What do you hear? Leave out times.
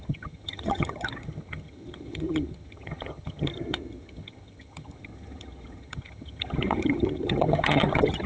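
Sound through an action camera held underwater: scattered muffled knocks and bumps with rushes of water noise, loudest in a few short bursts.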